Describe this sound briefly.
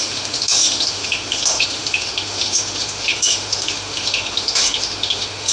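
Hot oil sizzling with many irregular crackles and pops around a batch of fully fried semolina pakoras as they are lifted out of the kadai on a wire skimmer.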